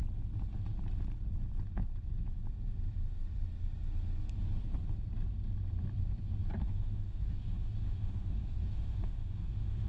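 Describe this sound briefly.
Renault Clio driving along a rough dirt track: a steady low rumble of engine, tyres and road noise, with a few sharp knocks from the car going over bumps.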